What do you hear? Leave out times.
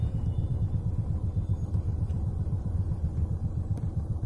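Steady low rumble of a road vehicle's engine and tyres, heard from inside its cabin.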